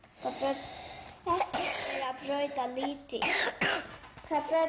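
Voices talking at a table, broken by two loud, sudden coughs about one and a half and three seconds in.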